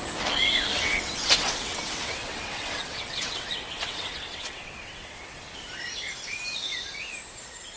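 Forest ambience of birds chirping in short, curving calls, with a few sharp clicks, the loudest about one and a half seconds in. It fades out slowly as the track ends.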